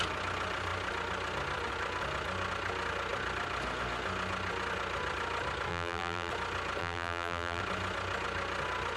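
Steady engine-like running of a miniature model tractor as it drives over sand: a constant noisy whir over a low rumble, cutting in suddenly at the start.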